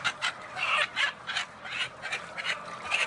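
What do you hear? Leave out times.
A chicken clucking while it is held and scrubbed in a tub of mite-treatment liquid.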